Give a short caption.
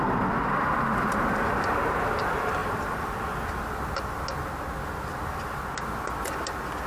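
Scattered light clicks and ticks of pliers and gloved fingers working at a diesel engine's glow plug connectors.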